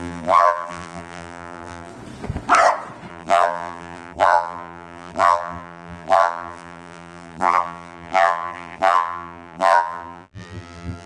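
A dog barking: about ten sharp single barks, roughly one a second. Near the end, after a sudden break, a drawn-out high-pitched whining call.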